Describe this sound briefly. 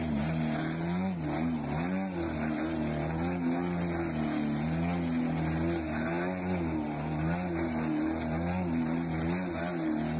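Engine of a large radio-controlled aerobatic model plane held in a nose-up hover, its pitch wavering up and down as the throttle is worked.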